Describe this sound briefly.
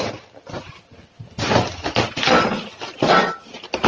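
Cardboard packaging being handled while a flat-pack table is unpacked: irregular rustling and scraping of cardboard, with knocks and clicks as panels and parts are shifted in the box.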